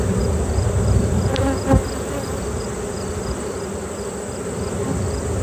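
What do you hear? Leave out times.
Honey bees buzzing around an open hive, a steady hum.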